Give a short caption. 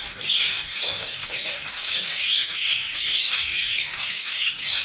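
Hagoromo budgerigars, a Japanese frizzle-feathered budgie variety, chattering and warbling almost without a break, with only short pauses.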